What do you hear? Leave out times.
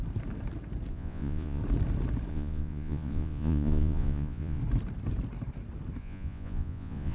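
Wind buffeting the microphone of a camera riding along on a mountain bike, a loud low rumble that swells and eases, with light knocks and rattles from the bike underneath.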